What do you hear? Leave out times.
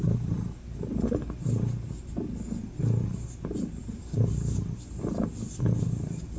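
Orange tabby cat purring close up as its head is stroked: a low, steady rumble that swells and fades with each breath in and out.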